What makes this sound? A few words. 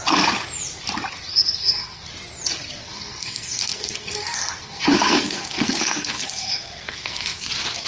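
fishing net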